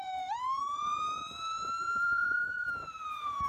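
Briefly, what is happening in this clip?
Emergency vehicle siren with a slow wail that falls, rises and falls again.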